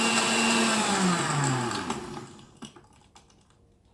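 Countertop blender running on a pisco sour mix, then switched off about a second in: its motor hum falls in pitch and fades as the blades spin down, leaving a few light clicks.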